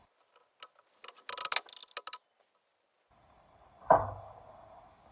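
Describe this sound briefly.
Woodworking clamps being set on glued-up boards.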